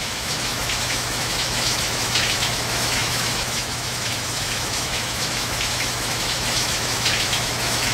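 Steady rain falling on wet asphalt and a leaf-littered mulch bed, with scattered closer drop hits, over a faint steady low hum.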